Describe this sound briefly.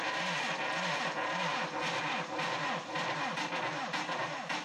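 Hand-built sound-art machine: a wooden pendulum arm on a small motor unit, pushed by hand and left to swing, gives a whirring, warbling sound whose pitch rises and falls with each swing and fades as the swing slows.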